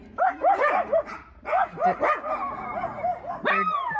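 Schnauzers barking in a quick run of short barks, then one long falling howl near the end.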